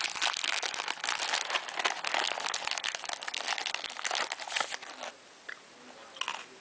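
Crinkling and rustling of a small Honey Nut Cheerios sample box and its plastic inner bag as it is handled: dense crackling for about five seconds, then fainter scattered rustles.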